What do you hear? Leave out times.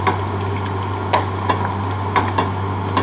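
A slotted spatula stirring a thick chicken stew in a stainless steel pot: wet stirring with scattered light clicks and knocks of the spatula against the pot, over a steady low hum.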